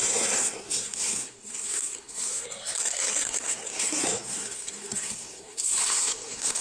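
A sheet of baking paper crinkling and rustling in irregular bursts as gloved hands roll it around a minced-meat log and fold it over. The loudest crinkles come about 2.5 s in and again around 5.5 s in.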